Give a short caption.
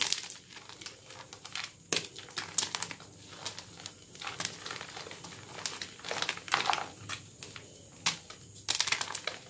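Homemade gym chalk blocks crushed and squeezed in bare hands: irregular sharp crunches and cracks as the blocks break, with crumbling, powdery rustle between them.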